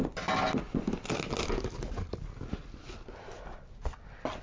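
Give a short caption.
Packing tape on a cardboard box being cut open with scissors.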